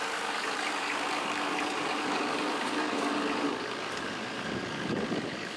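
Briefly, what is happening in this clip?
Vintage tractor engine running steadily as it pulls a trailed plough, a constant engine hum.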